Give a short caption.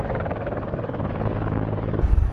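Mi-8 helicopter running steadily, rotor chop and turbine noise heard from a distance.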